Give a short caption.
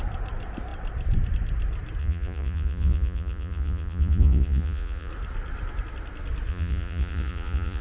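Street ambience on a walk.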